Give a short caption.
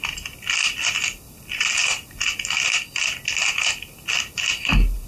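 Meilong 3x3 speedcube being turned fast during a timed solve.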